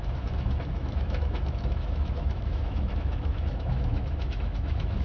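Sailing yacht's inboard diesel engine running slowly ahead in gear with a steady low hum and faint rapid ticking above it, easing the boat forward at about a knot to keep the anchor chain slack while the anchor is raised.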